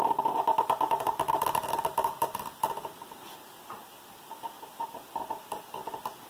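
Sharpie marker squeaking and scratching across paper in a quick run of strokes for about three seconds, then a few scattered light scratches.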